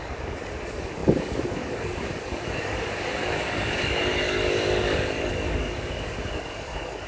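Wind rumbling on the microphone, with a faint motor hum that swells in the middle and fades again, and a single knock about one and a half seconds in.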